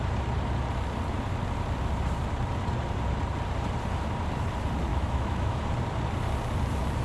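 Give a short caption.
Cleaning truck's engine running steadily while its hose sprays water, a low rumble under a constant hiss.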